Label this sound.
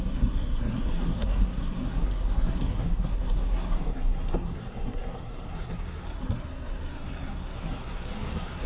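truck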